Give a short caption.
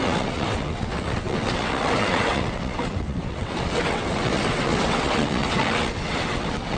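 Freight train of tank wagons hauled by Korail electric locomotive 8580 passing close by, its wheels clattering over the rail joints.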